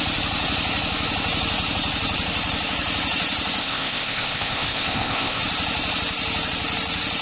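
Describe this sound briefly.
A stationary single-cylinder diesel engine runs steadily, belt-driving a large circular saw blade as it rips a sengon log lengthwise.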